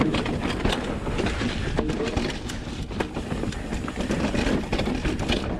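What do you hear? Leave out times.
Trek Slash mountain bike riding fast over a rocky gravel trail: tyres crunching over loose stones, with a constant rattle and clatter from the bike and a low rumble of wind on the helmet camera.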